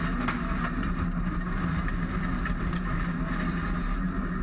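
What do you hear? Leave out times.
Lancia Delta Integrale rallycross car's turbocharged four-cylinder engine running hard at fairly steady revs, heard from inside the stripped cabin, with rough road and tyre noise underneath.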